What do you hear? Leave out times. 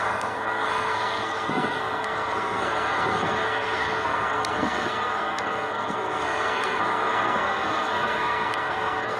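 GM GT22CW diesel-electric locomotive running steadily, hauling a loaded freight train.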